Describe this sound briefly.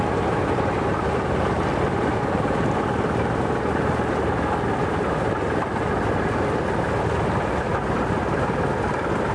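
A flat wooden paddle beating a round clay pot about a dozen times, in sharp, uneven strikes, to close the pot's bottom. After a sudden cut, a boat engine running steadily, heard from aboard.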